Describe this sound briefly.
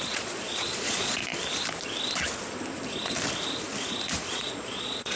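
Hands rustling through bamboo foliage, with sharp snaps and cracks as bamboo shoots are broken off and peeled.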